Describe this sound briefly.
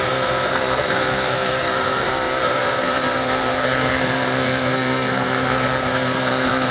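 Motorcycle engine running steadily at cruising speed, a constant whining drone with hardly any change in pitch.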